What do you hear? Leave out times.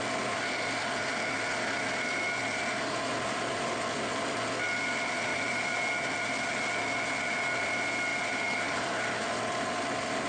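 Metal lathe running at about 200 RPM while an annular cutter bores into a solid brass bar. The machine noise is steady, with a high tone that comes and goes several times.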